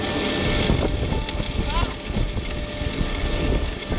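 John Deere row-crop planter running across a tilled field: a loud, steady rumble and rattle of the row units and frame, with wind buffeting the microphone.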